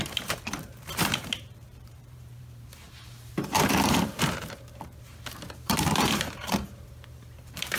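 A pet rabbit moving about in its wire cage among lettuce leaves: five irregular bursts of rattling and rustling with short quiet gaps between them.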